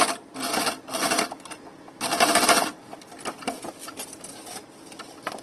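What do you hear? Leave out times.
Electric sewing machine stitching through a paper journal page in several short runs.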